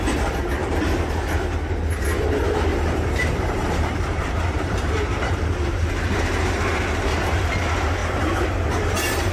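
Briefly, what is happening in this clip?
Freight tank cars rolling slowly past in a yard switching move, wheels clicking over rail joints, with a few sharp metal squeals and clanks.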